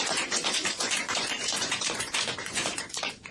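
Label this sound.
camera shutter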